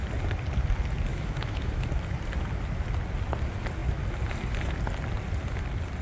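Rain falling steadily: an even hiss with scattered sharp drop ticks, over a low rumble.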